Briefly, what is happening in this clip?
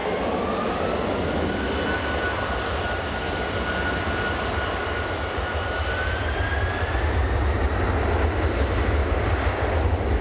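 Boeing 747-400's four turbofan engines spooling up to takeoff thrust.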